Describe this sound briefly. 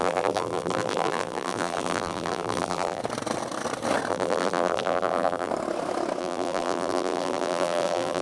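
Skateboard wheels rolling over concrete paving, with several sharp clacks of the board popping and landing.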